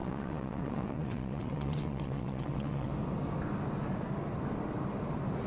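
Steady low hum and rush of a supermarket's open refrigerated display cases and ventilation. About one and a half seconds in comes a brief run of crisp crinkles from a plastic-wrapped hot dog package being handled.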